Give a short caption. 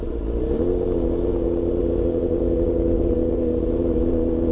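BMW S1000XR's inline-four engine pulling gently in a low gear.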